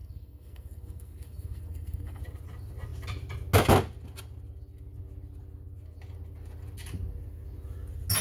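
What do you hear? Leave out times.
Screwdriver work on a vintage Stihl 031AV chainsaw: screws being turned out of its housing, with scattered clicks and knocks of the tool and the loosened cover parts against the saw, over a low steady hum.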